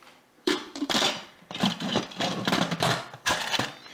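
Instant Pot pressure cooker lid being set onto the pot and twisted into its locked position: a sharp click about half a second in, then a series of scrapes and knocks of the lid against the pot's rim.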